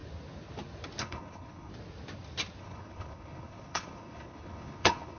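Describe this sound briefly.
A handful of sharp clicks and knocks at irregular intervals.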